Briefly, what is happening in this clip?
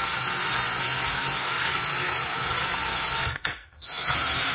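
Power drill running at a steady speed, driving a Helicoil coil thread insert into a bolt hole in a small engine's aluminium cylinder, with a steady high whine.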